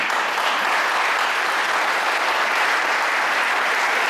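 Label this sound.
applause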